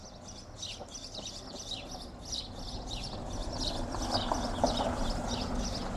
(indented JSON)
{
  "title": "The Fortress of Frangokastello, Crete",
  "date": "2019-05-03 12:10:00",
  "description": "at the fortress",
  "latitude": "35.18",
  "longitude": "24.23",
  "altitude": "12",
  "timezone": "Europe/Athens"
}